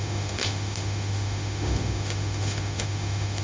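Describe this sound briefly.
Small plastic stamper toys clicking and tapping as they are handled and pressed into a bowl of slime.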